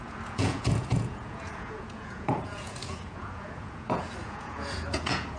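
Santoku knife being forced down through a raw chicken's backbone on a plastic cutting board, giving about seven sharp knocks and cracks: three in quick succession, then single ones spaced a second or more apart.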